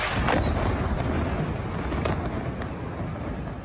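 Airstrike explosion: a loud, deep rumbling boom that swells about a third of a second in and slowly fades, with two sharp cracks along the way. It cuts off abruptly just before the end.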